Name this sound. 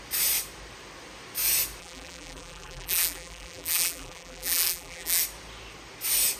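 spray can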